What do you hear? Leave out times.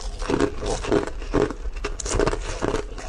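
Crushed clear ice being bitten and chewed close to the microphone: a dense, irregular run of sharp, crisp crunches.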